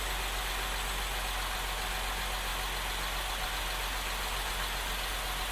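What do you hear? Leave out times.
2024 Nissan Z's twin-turbo 3.0-litre V6 idling steadily on fresh oil just after an oil change, sounding good to the owner.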